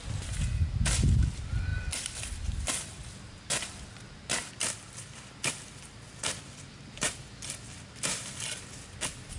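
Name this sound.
knocks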